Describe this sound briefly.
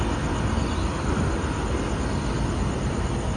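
Steady low outdoor background rumble with no distinct event standing out.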